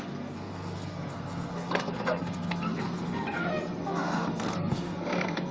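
A wooden door's latch clicking, then its hinges creaking in a few falling squeals as the door is swung open.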